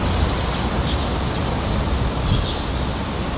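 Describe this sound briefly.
Steady outdoor background noise: a low rumble under an even hiss, with a few faint short high ticks.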